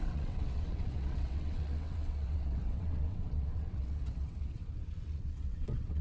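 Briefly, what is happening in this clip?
Car cabin noise while driving at low speed: a steady low engine and tyre rumble, with a few short knocks along the way.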